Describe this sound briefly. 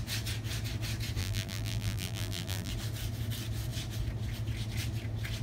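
A paintbrush scrubbing acrylic paint onto paper in rapid, scratchy back-and-forth strokes.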